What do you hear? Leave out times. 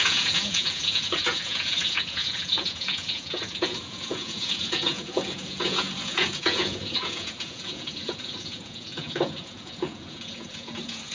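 Chopped onion sizzling in hot oil in a steel wok, stirred with a wooden spatula that knocks and scrapes against the pan in many short clicks.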